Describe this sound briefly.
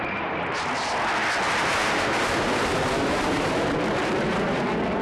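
Jet engines of two Navy F-18s flying in formation with an F4U Corsair, passing overhead.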